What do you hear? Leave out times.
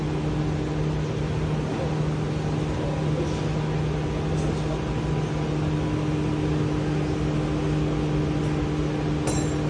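Steady machine hum of constant pitch, like a running motor-driven fan or air conditioner.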